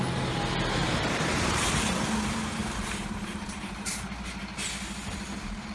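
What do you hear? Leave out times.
A fire engine's engine running steadily beside the burning house: a low, evenly pulsing hum.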